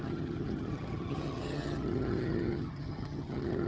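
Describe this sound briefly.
Pit bike's single-cylinder engine heard from on the bike, revving up and dropping off again and again as the rider runs through the gears and rolls off for corners.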